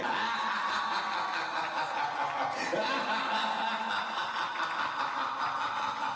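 Audience applauding and cheering, a steady mass of clapping with voices mixed in.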